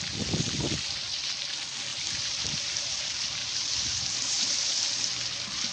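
Fountain water splashing steadily.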